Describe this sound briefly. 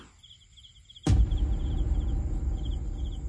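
Night insects chirping in a steady, pulsed, high rhythm. Over them come loud rushing bursts.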